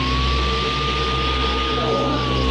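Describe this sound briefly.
Police siren wailing: the pitch climbs quickly, holds.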